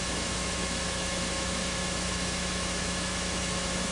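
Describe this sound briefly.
Steady hiss with a low electrical hum and a few faint fixed tones: recording noise, with no other sound heard.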